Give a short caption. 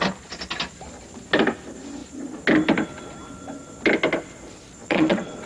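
Jukebox mechanism running, set going by a hand at its front panel.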